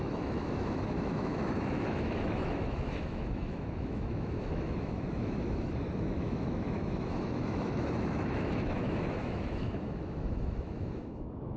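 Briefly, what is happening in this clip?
Heavy sea surf breaking and washing over a rocky reef shelf, swelling louder with each set of waves, with wind buffeting the microphone.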